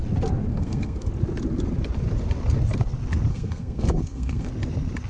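Mountain bike (YT Jeffsy) riding fast over a wooden boardwalk and then a dirt trail: tyres rumbling and knocking over the planks and ground, with a continuous rapid clatter of small knocks and rattles from the bike.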